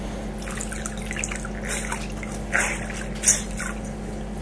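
Water dripping and splashing lightly in a sink while a wet flannel is handled: scattered soft drips, with two slightly louder splashes about three seconds in, half a second apart.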